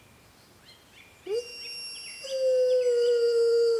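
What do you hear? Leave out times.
Arctic wolves howling in chorus, several long overlapping howls sliding down in pitch.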